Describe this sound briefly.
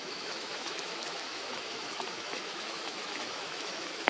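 Steady rain falling in the forest, an even hiss.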